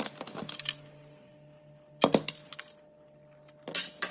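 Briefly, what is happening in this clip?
Clicks and light knocks from a painted wooden T-joint and a try square being handled and set against each other on a tabletop, in a few short clusters, over a faint steady hum.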